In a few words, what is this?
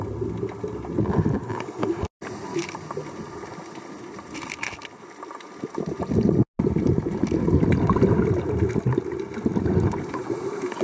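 scuba bubbles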